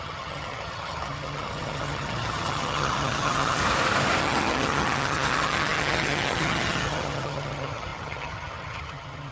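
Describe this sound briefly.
Road traffic passing on a snow-covered street.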